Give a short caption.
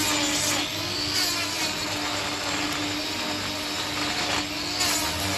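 Corded angle grinder running steadily as it grinds horn off a cow's hoof during hoof trimming, with a steady motor hum under the grinding noise.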